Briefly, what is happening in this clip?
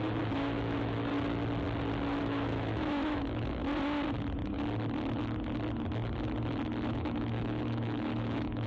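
Offshore racing powerboat's engines running steadily, heard from on board over a loud hiss.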